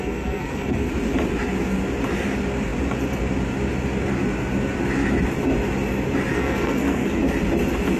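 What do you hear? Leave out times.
Diesel railcar under way, heard from inside its cab: a steady engine drone with the wheels clicking over rail joints.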